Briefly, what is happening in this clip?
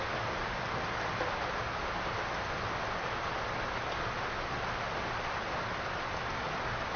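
Steady rain falling on a forested mountainside, an even wash of patter with a few sharper drops close by.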